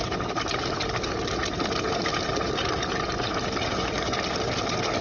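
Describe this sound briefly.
Thick tomato pasta sauce bubbling and popping steadily in a stainless steel pot on high heat as it comes up to a boil.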